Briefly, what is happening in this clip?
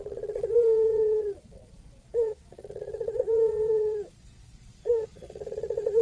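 Puter pelung, a long-voiced Barbary (ringneck) dove, cooing over and over.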